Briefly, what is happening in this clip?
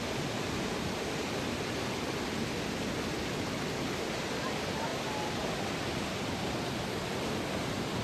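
Loud, steady rushing of a mountain torrent pouring over boulders in whitewater.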